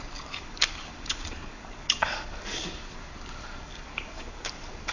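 Close-up chewing of a tuna-mayo triangle gimbap (seaweed-wrapped rice ball), with scattered soft mouth clicks and smacks.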